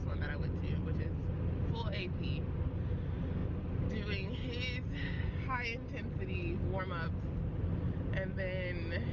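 Car cabin noise while driving: a steady low rumble of engine and tyres on the road, with a woman's voice coming and going over it.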